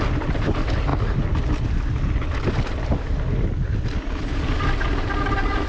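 Wind buffeting the microphone over a steady low rumble, with scattered rattles and knocks from a mountain bike riding down a trail. About four and a half seconds in, a steady pitched buzz comes in.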